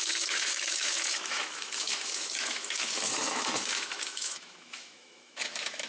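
Kitchen tap water running and splashing into a sink onto a reusable toaster bag as it is rinsed and rubbed by hand. The splashing stops about four and a half seconds in, and a few light crinkles of the bag being handled follow.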